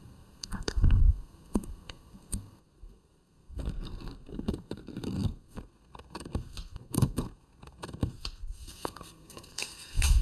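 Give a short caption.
Paper sticky notes being peeled off a microphone and crinkled close up.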